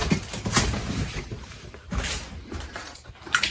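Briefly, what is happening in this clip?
Irregular soft clicks, taps and rustling of things being handled, with short gaps between them.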